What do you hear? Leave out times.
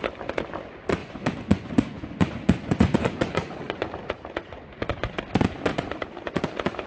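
Aerial fireworks display: a dense, continuous run of shell bursts, bangs and crackles.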